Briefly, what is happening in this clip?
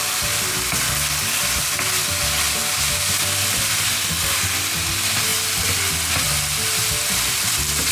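Chicken pieces and quinoa sizzling in hot oil in a nonstick pan as they are sautéed and stirred with a wooden spatula.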